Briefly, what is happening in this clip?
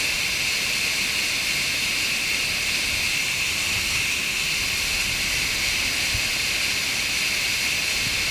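Small waterfall pouring into a rock pool: a steady hiss of falling water.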